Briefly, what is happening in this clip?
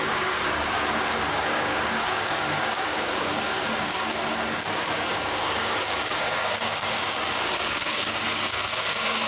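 Greenmax N-scale model of a Keikyu 2100 series electric train running along the track: a steady whirring hiss with irregular sharp ticks from the wheels over the rail joints, growing louder as the train comes close and passes.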